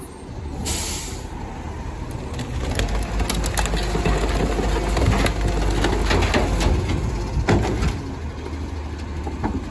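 Rear-loader garbage truck's engine running at the kerb, with a short hiss of air about half a second in. Then a series of bangs and clatters as hard-waste boards and furniture are thrown into the truck's hopper, the loudest knock near the end.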